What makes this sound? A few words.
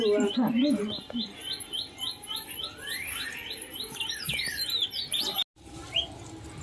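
bird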